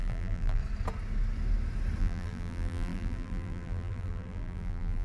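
Low, steady rumble of engine and road noise heard inside the cabin of a 2016 Nissan Qashqai in slow traffic, with two faint clicks about a second in.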